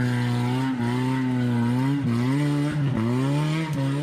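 Modified four-wheel-drive off-road jeep's engine revving hard and held at high revs as it climbs a steep dirt slope under load, the pitch dipping briefly and recovering about four times.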